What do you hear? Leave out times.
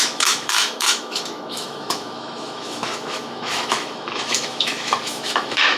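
A cardboard product box being handled and opened by hand.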